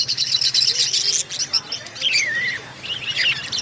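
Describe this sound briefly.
Caged budgerigars chirping and warbling together.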